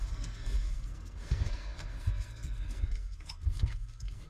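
C-clamp valve spring compressor being slowly unscrewed on a Honda XR200 cylinder head to release a valve spring: scattered light metallic clicks and knocks over a steady low rumble.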